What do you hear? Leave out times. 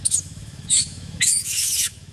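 Macaque screaming.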